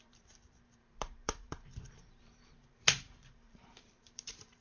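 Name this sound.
card pack wrapper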